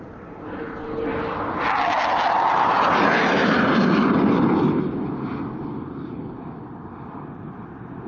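Low-flying military jet passing close by. Its engine noise swells to a peak about two to five seconds in, drops in pitch as it goes past, then fades away.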